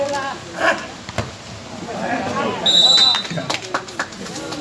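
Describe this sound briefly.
Shouting voices during a volleyball rally.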